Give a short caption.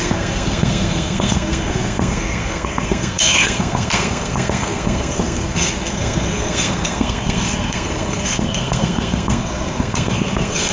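Steel spatula pressing and scraping a poli on a hot flat griddle.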